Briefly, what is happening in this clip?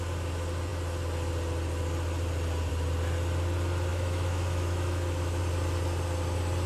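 Caterpillar D6R XL bulldozer's diesel engine running steadily under work.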